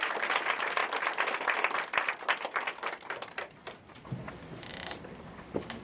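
Audience applauding, a dense patter of many hands clapping that dies away about three and a half seconds in, followed by a few scattered clicks and soft thumps.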